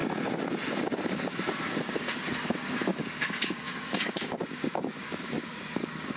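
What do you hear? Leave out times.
Massey Ferguson 1200 tractor's six-cylinder diesel engine running under load while it pulls a leveller over ploughed ground.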